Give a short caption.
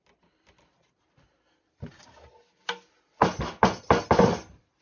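Scattered knocks, clatter and scraping from a heavy reclaimed-wood plank and hand tools being handled on a workbench.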